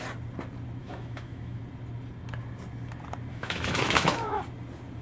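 Rustling and scraping with scattered light clicks from a cat wearing a plastic cone collar moving right beside the microphone, with a louder rubbing scrape lasting about a second near the end.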